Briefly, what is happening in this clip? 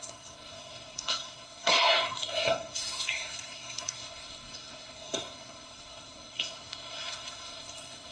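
Battered cauliflower pakoras deep-frying in hot oil in an iron kadhai.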